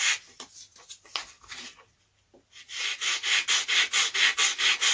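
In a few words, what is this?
sanding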